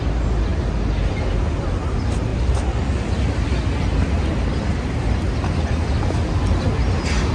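City street ambience: a steady low rumble of traffic and crowd noise, with a few short clicks, two about two seconds in and one near the end.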